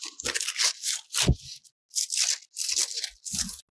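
Rustling and scraping of a vinyl record's sleeve as the record is slid out of its album jacket, in a series of crackly bursts with a soft thump about one and a half seconds in. It stops suddenly just before the end.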